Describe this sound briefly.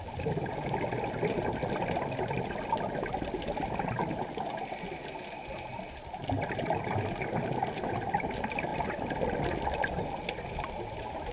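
Scuba regulator exhaust bubbles gurgling underwater, heard through a camera's waterproof housing, which leaves the sound dull and muffled.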